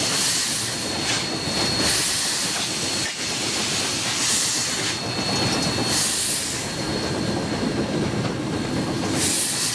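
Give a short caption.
Mikado steam locomotive #3025 running, heard from its cab.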